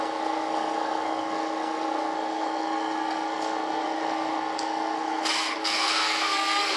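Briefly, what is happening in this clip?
Electric orbital sander running on a cured resin composite mold, with a steady motor whine.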